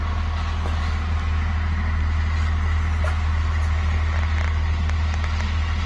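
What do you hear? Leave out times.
A steady low mechanical hum, with a few faint ticks over it.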